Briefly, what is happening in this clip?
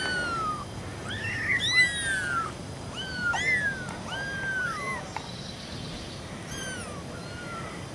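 A litter of four-week-old kittens crying.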